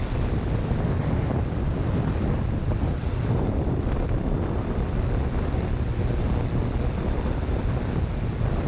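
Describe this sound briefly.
Yuneec Q500 quadcopter's electric motors and propellers running in flight, a steady low hum under heavy wind noise on the drone's on-board microphone.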